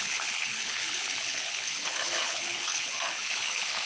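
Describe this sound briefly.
Bacon-wrapped beef tenderloin steaks sizzling steadily in a hot cast-iron grill pan.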